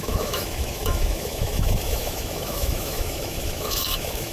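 Onion and ground-spice masala frying in oil in an aluminium pot, stirred with a slotted metal spoon. A low sizzle with a few light knocks of the spoon against the pot.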